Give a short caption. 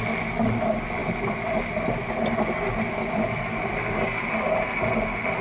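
Dufour 45e sailing yacht under sail: a steady rush of water along the hull and wind over the deck, with a couple of sharp clicks from deck gear.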